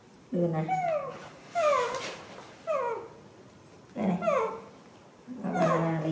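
Baby monkey giving a run of short high cries, each sliding down in pitch, about one a second.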